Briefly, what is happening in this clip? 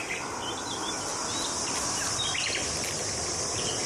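Outdoor insect ambience, a steady high drone, with repeated short bird chirps and quick trills.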